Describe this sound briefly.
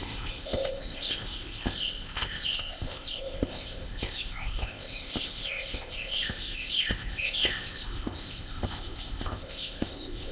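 Many small birds chirping and singing, quick overlapping chirps throughout.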